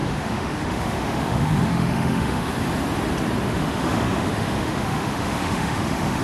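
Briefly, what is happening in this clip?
Tractor engine running steadily as it pushes a boat trailer down a beach into the surf, mixed with the continuous rush of breaking waves.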